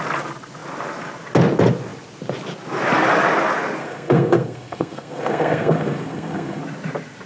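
Sliding chalkboard panels being moved along their tracks, with a rumbling slide and two loud knocks as the panels hit their stops, about one and a half seconds in and again about four seconds in. A longer rubbing sound follows near the end.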